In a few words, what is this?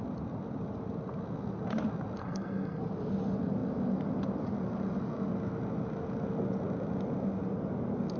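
helicopter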